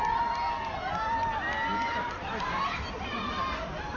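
Riders on a swinging pendulum fairground ride shouting and screaming, several voices overlapping in long rising-and-falling calls over a steady low rumble.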